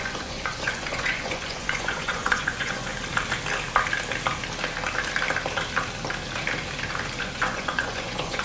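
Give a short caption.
Batter-coated chicken pieces deep-frying in oil in a wok on a low flame: a steady sizzle dotted with many small crackles and pops.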